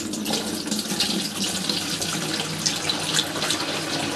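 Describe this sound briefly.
Diesel fuel pouring steadily from a plastic jerrycan through a funnel into the fuel tank of a portable diesel air heater.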